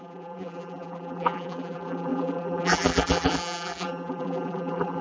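MIG welder laying a tack weld on the sheet steel of a 1951 Chevy truck cab's roof pillar: a crackling, sputtering arc about a second long, starting about two and a half seconds in. A steady hum runs underneath.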